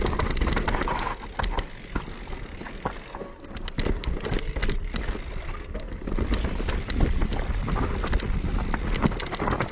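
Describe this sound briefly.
Mountain bike being ridden over a rough, loose dirt trail: tyres grinding over dirt and gravel and the bike clattering and rattling, with a heavy rumble of wind on the microphone.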